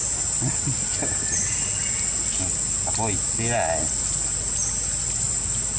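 Steady high-pitched insect drone. Faint distant voices come in briefly about a second in and again around three to four seconds in.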